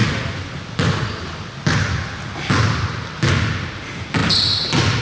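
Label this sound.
basketball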